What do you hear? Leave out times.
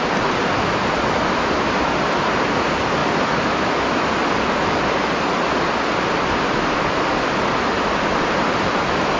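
Steady, even rush of a mountain river's flowing water.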